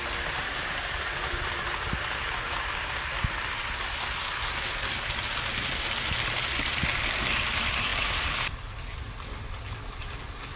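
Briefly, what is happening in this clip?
HO-scale model train, a Roco Renfe Class 307 diesel locomotive hauling tank wagons, running on the layout track.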